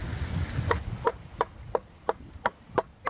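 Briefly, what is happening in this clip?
Cherry tomatoes dropping and bouncing on a wooden cutting board.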